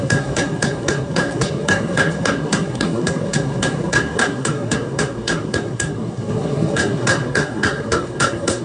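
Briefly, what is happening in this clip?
Hand hammer striking red-hot steel on an anvil horn while forging a bottle opener.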